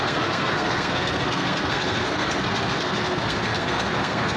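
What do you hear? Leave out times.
Freight train running at close range: an MLW diesel locomotive's engine and ballast wagons rolling on the rails with a steady rumble.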